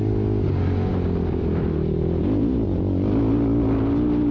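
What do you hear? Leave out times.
Suzuki LT-R450 quad's single-cylinder four-stroke engine under way, its revs climbing and dropping again and again as the throttle is opened and shut.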